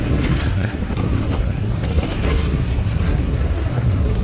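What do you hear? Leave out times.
Wind buffeting the microphone together with knobby mountain-bike tyres rumbling over a loose dirt and gravel road on a descent.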